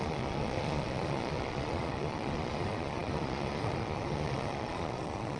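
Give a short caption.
A JNR-liveried EF65 electric locomotive hauling a train of tank wagons slowly past, with a steady rumble of wheels on rail and a high squeal that comes and goes.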